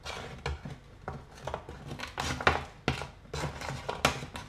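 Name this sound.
spatula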